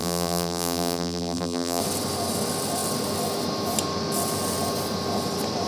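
Operating-room background during electrosurgical dissection: a steady hiss with a faint steady tone underneath and a few soft clicks.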